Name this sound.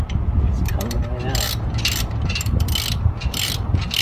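ratchet wrench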